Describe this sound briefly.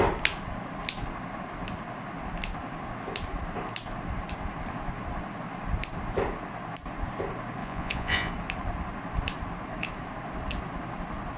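Kitchen utensils clicking and tapping at irregular intervals during food preparation, over a steady background hum.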